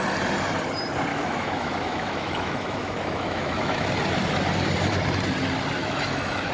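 Fire engine's diesel engine running steadily as the appliance pulls slowly in, a constant low drone under street noise.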